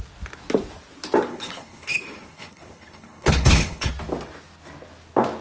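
A uPVC door being opened and shut: handle and latch clicks, a short squeak about one and a half seconds in, and a heavy thud a little past halfway, the loudest sound, as the door closes, followed by scattered knocks of movement.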